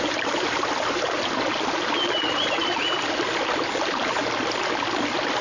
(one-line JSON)
{"title": "Hualong Ln., Yuchi Township - Upstream streams", "date": "2016-06-08 07:40:00", "description": "Upstream, streams sound, Birds called\nZoom H2n MS+XY +Spatial audio", "latitude": "23.93", "longitude": "120.88", "altitude": "702", "timezone": "Asia/Taipei"}